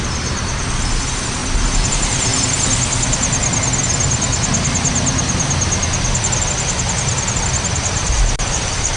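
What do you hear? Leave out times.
Night insects chirping in fast, even, high-pitched pulse trains, over a steady low rumble of wind.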